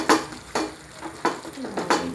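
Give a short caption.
Wooden spatula stirring chicken pieces in a non-stick frying pan in irregular scraping strokes, over a low sizzle of the chicken frying.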